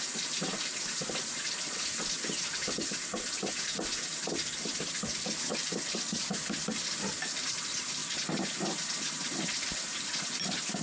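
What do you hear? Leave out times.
Food sizzling in a frying pan while a utensil stirs and scrapes through it.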